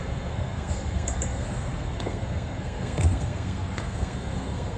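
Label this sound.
computer clicks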